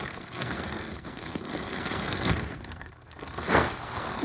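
Clear plastic bags full of loose cardboard jigsaw pieces crinkling as they are handled and shifted in the box, with a louder crinkle late on.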